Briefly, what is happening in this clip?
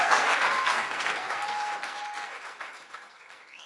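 Small seated audience applauding, with a few voices cheering.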